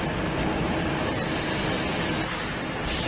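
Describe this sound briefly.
Trumpf L2530 4 kW CO2 laser cutter cutting thick mild steel plate: a loud, steady hiss of gas and sparks at the cutting head over a steady machine hum.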